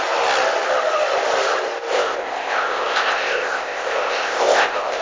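Freight train of autorack cars rolling past close by: steady wheel-and-rail noise that swells and fades every second or so.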